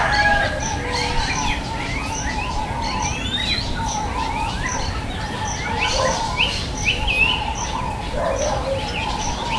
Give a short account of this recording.
Amanecer desde mi hogar en Taganga, gallos, loras y muchas otras aves